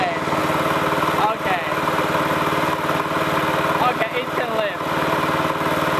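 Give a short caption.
Small engine of a homemade tractor running steadily at an even speed, while the tractor drives and works its front loader's hydraulics.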